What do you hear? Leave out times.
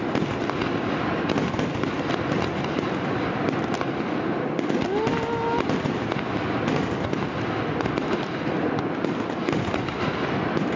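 Fireworks display: aerial shells launching and bursting in a rapid, unbroken barrage, a dense run of bangs and crackling with no pause.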